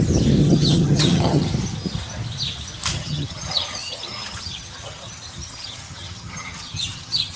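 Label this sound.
bird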